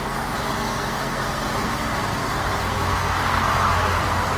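Pellet stove's exhaust blower running with a steady low hum that grows louder about two and a half seconds in, pushing thick smoke out of the vent pipe while the stove is still starting up and the pellets have not yet caught.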